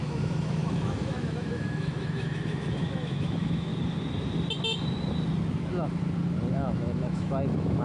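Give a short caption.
A car driving in slow city traffic: steady engine and road hum.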